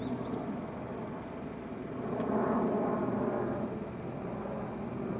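Dash 8 Q400 twin-turboprop airliner flying low on approach with its landing gear down: a steady propeller drone that swells about halfway through.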